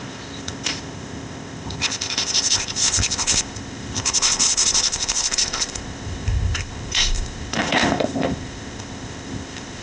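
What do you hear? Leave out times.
Marker nibs scratching across paper in spells of short colouring strokes, broken by sharp clicks and rustling as the plastic markers and their caps are handled.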